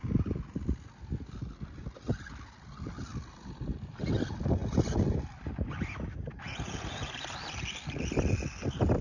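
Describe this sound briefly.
Gusty wind on the microphone, over which the electric motor of a SkyRC SR5 1/4-scale RC dirt bike whines faintly, rising and falling in pitch as the bike speeds up and slows through turns.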